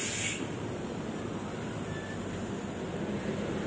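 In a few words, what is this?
traffic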